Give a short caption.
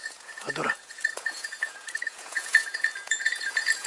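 A small metal bell on a hunting hound's collar jingles in quick, irregular strokes without pause as the dog works through the brush.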